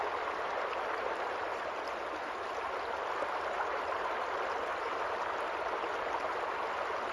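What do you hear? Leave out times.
Small rocky stream running steadily down a short cascade over stones into a shallow pool: an even, continuous rush of splashing water.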